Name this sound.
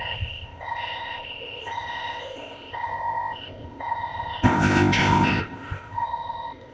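crossing buzzer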